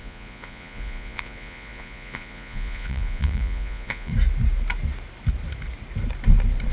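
Wind buffeting the microphone in irregular low thumps, growing stronger from about two and a half seconds in, with a few faint sharp clicks.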